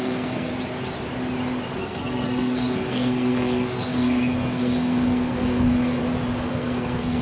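Spinning reel cranked in a steady retrieve of a small swimbait: a faint low whir that stops briefly a few times. Birds chirp now and then.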